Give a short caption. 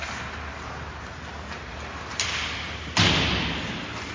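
Ice hockey play in an indoor rink: several sharp knocks of stick and puck.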